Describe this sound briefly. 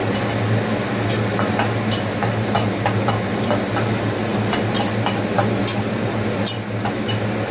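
Sliced onions frying in oil in a frying pan, stirred with a metal spatula that scrapes and taps the pan, over a steady low hum.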